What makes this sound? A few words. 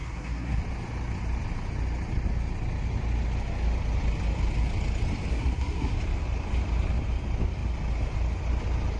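truck engine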